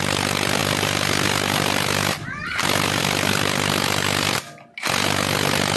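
Hoyoma Japan cordless impact wrench hammering as it tightens a car's wheel lug bolt, in three bursts of about two seconds each with short pauses between.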